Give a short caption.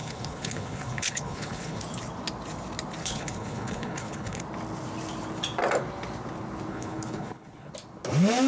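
Small scattered clicks and scrapes of hand work at the cylinder head's threaded port.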